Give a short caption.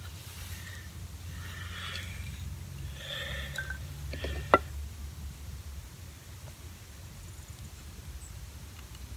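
A man breathing hard in a series of gasps and sighs, worn out from working a bow drill. A few sharp wooden clicks and a low steady rumble sit underneath.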